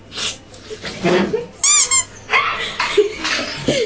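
A dog gives a short, high-pitched whine in two quick notes about two seconds in, the loudest sound here, with brief voices around it.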